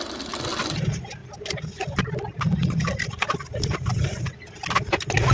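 A short hiss-like whoosh, then irregular clicks, knocks and low rumbling handling noise as hands move an opened smartphone about on the bench.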